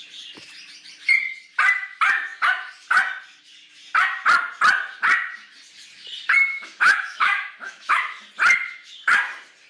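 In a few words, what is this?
dog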